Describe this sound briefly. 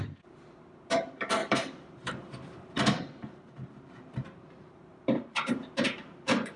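Sheet-metal case of an Oster toaster oven knocking and clattering as it is handled and turned over.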